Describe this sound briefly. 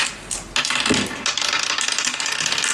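Oware seeds clattering as they are scooped from and dropped into the hollow pits of a wooden oware board.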